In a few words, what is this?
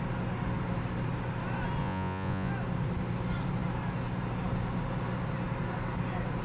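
cricket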